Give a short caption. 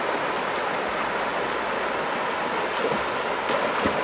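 Shallow river rushing steadily over rocks.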